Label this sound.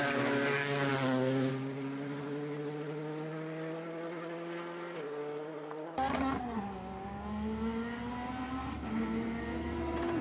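rally car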